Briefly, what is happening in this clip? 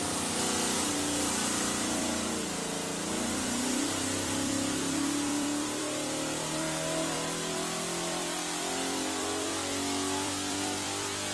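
A 489ci big block Chevy V8 stroker (454-based, built for marine use) running loud under load on an engine dyno during a power pull, its pitch shifting as the revs change.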